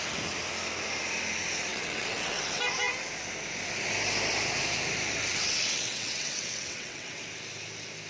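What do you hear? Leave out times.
Traffic passing on a wet road.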